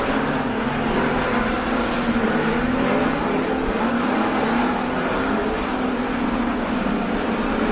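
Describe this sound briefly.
Several street stock race cars running laps on a dirt oval, their engines overlapping in a continuous drone whose pitch rises and falls as they accelerate and lift off.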